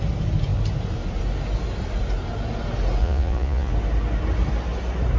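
Street traffic: cars passing by, over a steady low rumble.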